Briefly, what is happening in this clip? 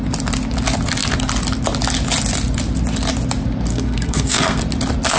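Foil wrapper of a trading-card pack crinkling and tearing as it is ripped open and the cards are slid out.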